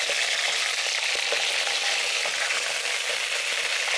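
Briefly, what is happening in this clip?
Whole chicken sizzling in hot pig fat in a steel pot, a steady dense hiss, with occasional sharp clicks as it is turned with metal tongs.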